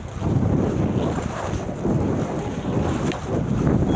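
Wind buffeting a 360 camera's microphone as a skier starts moving, a low noise that swells about half a second in. A brief click comes about three seconds in.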